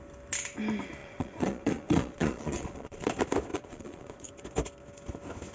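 Packing tape on a cardboard shipping box being cut with scissors and pulled, then the cardboard flaps opened: a quick string of sharp cracks, scrapes and knocks.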